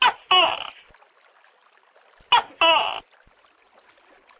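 Tokay gecko calling its two-part "to-kay" call twice, about two seconds apart. Each call is a short sharp first note followed by a longer second note that falls slightly in pitch. A faint steady hiss runs underneath.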